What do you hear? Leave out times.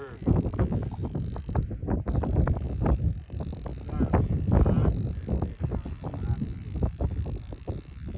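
A fishing reel being cranked to bring in a hooked fish on a trolling line, with repeated short mechanical clicks. Wind buffets the microphone, and indistinct voices come and go.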